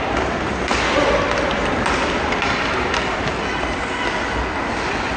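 Basketball game in a gym: a steady crowd murmur with a few scattered sharp knocks of a basketball bouncing on the court.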